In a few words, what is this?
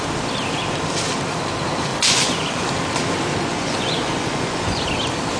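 outdoor ambience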